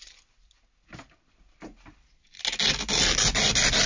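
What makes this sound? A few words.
velcro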